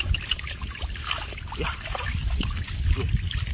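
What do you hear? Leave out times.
Hands splashing and groping in shallow muddy water, with small irregular splashes and drips as a fish is pulled out of the water by hand.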